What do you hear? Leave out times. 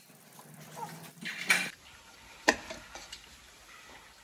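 Clinks, clicks and knocks of metal and plastic engine parts being handled on a stripped-down diesel truck engine.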